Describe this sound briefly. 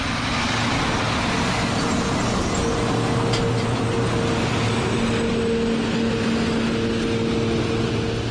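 Amadas peanut combine and the tractor running beside it during peanut harvest: a loud, steady engine and machinery drone.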